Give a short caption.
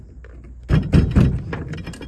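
Chrome metal tubes of a soft-top folding frame clinking, scraping and clicking as they are handled and slid together.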